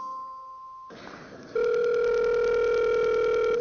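Telephone ringback tone heard by the caller as an outgoing call rings at the other end: one steady ring lasting about two seconds, played over the room's speakers. Before it, a held tone fades out about a second in.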